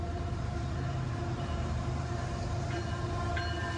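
Train passing close by: a loud steady low rumble with steady humming tones, and faint high-pitched tones that come in about three seconds in.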